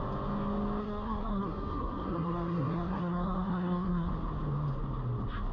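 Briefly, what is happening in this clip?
Peugeot 206 rally car's four-cylinder engine running hard at high revs, heard from inside the stripped cabin.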